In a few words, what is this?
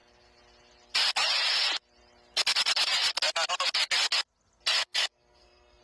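wind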